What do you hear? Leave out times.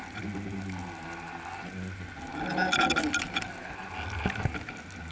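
Underwater sound at a bottom-fishing camera rig: sharp, irregular clicks and knocks, some in quick clusters, over a steady hum and wavering low tones.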